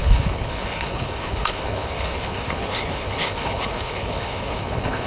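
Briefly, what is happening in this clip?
Scattered single clicks over quiet background.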